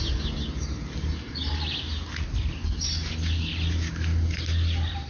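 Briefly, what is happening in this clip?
Many small birds chirping and calling at once, with short repeated chirps and trills overlapping throughout. A low rumble comes and goes underneath.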